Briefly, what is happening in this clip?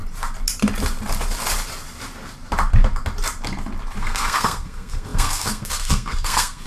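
A cardboard hobby box of Upper Deck hockey cards being torn open and its wrapped packs handled: irregular rustling, crinkling and scraping.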